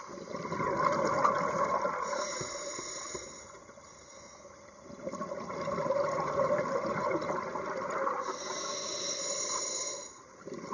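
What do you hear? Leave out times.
Scuba diver breathing through a regulator underwater.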